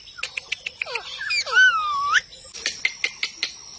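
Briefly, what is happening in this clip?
Indian ringneck parakeets calling.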